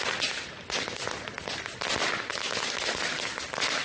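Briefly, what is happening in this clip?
Ground fireworks burning on asphalt: a dense, unbroken crackle of firecracker pops over the steady hiss of a spark-spraying fountain.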